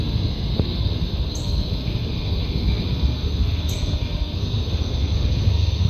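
Night insect chorus of crickets: a steady high trill, with a sharper, higher call repeating about every two seconds. A low steady rumble runs underneath, and a brief run of faint chirps comes about two and a half seconds in.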